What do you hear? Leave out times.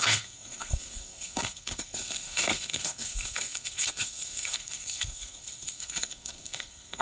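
Thick slime being squeezed out of a plastic container and pressed by hand, giving a run of sticky crackling and peeling clicks.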